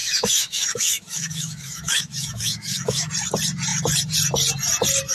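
Steel aruval (banana billhook) blade rubbed rapidly back and forth across a sharpening stone, held flat against it: a rasping scrape at about three to four strokes a second, with light metallic pings as the blade catches the stone.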